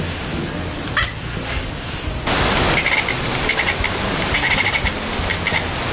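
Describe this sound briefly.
Cat chattering.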